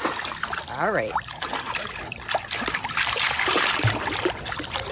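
Pool water splashing and sloshing as a Great Dane and a German Shorthaired Pointer move and play in the shallow end. The splashing gets busier in the second half, with a low thump about four seconds in.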